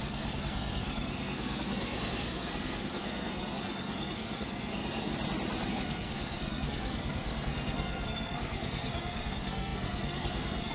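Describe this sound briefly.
Engine-driven bandsaw mill running steadily while its blade saws lengthwise through a hard, heavy acacia log: an even engine drone with the hiss of the blade in the wood.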